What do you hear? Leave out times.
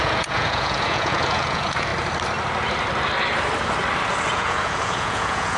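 A line of vehicles passing with steady engine and road noise.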